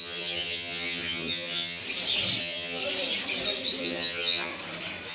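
Caged pigeons cooing in low, wavering tones, with small cage birds chirping high in the background.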